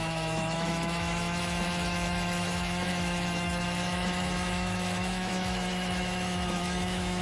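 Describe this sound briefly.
Husqvarna 550 XP Mark II two-stroke chainsaw with an 18-inch bar and full-chisel chain running at full throttle while cutting through a tree trunk. The engine holds a steady high pitch that sags slightly a couple of times as the chain bites.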